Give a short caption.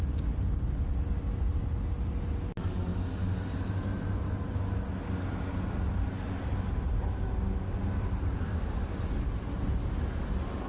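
Machinery of a floating grab-dredger crane running with a steady low rumble and a steady hum.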